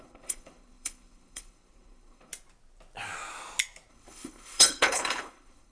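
A cigarette lighter being flicked over and over, a sharp click about every half second. About three seconds in there is a longer rasp, and two louder clicks come about five seconds in.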